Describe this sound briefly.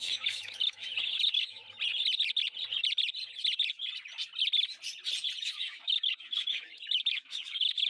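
A flock of budgerigars chattering continuously, a dense, unbroken mix of rapid chirps, warbles and squawks.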